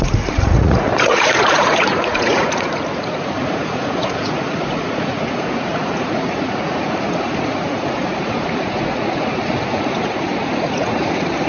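Steady rushing of river water flowing over rocks. A few knocks and a short burst of noise come in the first two seconds, then only the even flow of water.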